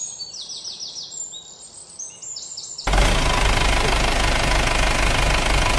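Birds chirping in quick repeated calls for about three seconds. Then a loud, steady vehicle engine running sound cuts in abruptly, with a deep hum under a noisy rumble.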